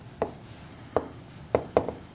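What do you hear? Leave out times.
Stylus tapping and scratching on a pen tablet as words are handwritten.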